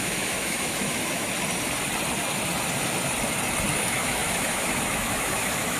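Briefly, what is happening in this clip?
Shallow river running over stones and riffles, a steady rush of water.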